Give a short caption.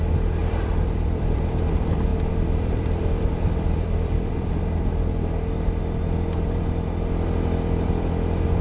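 Small 250 cc motorcycle engine running steadily at cruising speed, its pitch and loudness holding constant over a strong low rumble.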